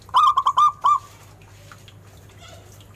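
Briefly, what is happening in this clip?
Zebra dove singing: short phrases of four or five quick, clipped coos.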